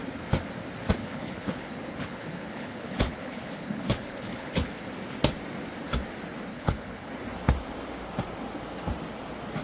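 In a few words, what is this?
hoe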